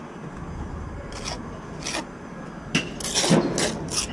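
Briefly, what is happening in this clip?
Steel brick trowel scraping mortar and working bricks into a course: repeated short scrapes.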